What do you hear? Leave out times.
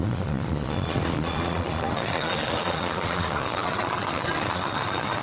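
Dahlonega Mine Train roller coaster train running on its steel track, a steady rumble and clatter of wheels and cars.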